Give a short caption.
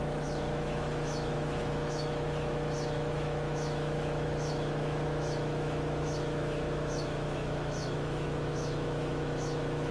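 Large electric motor spinning an aluminum billet inside the superconducting DC magnet of an induction heater: a loud, steady machine hum with several fixed tones.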